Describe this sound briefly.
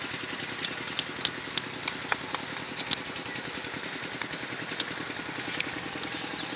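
A small engine idling steadily in the background, with a rapid even pulse, and a few sharp clicks.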